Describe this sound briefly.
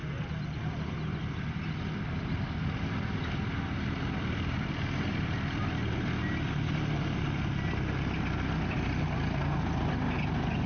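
A 1943 WWII jeep's four-cylinder engine running steadily as it drives slowly across grass, growing louder as it comes closer.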